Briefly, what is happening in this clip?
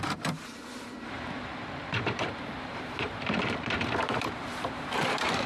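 Camping gear being packed into the back of an SUV.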